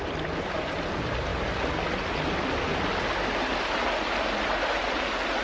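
Shallow rocky river flowing over stones: a steady rush of running water.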